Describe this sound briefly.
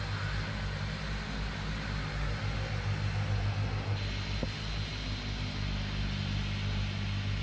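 Twin turboprop engines of a de Havilland Canada DHC-6 Twin Otter jump plane idling steadily on the ground: a low drone with a thin high whine over it.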